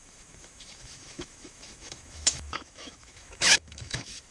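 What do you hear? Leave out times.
Light scrapes and taps of a hardwood cutting board being slid and set on a plywood base.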